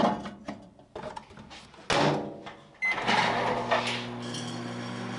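Handling knocks and a loud bang at the microwave oven, a short keypad beep, then the microwave oven starts running about two and a half seconds in with a steady electrical hum.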